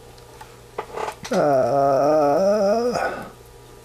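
A man's voice humming one low, wavering note for a little under two seconds, stepping up in pitch near its end, after a couple of soft clicks.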